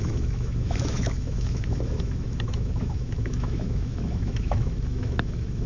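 Steady low rumble of wind on the microphone and water around a small boat, with scattered light clicks and taps from the rod and reel as a small fish is reeled up.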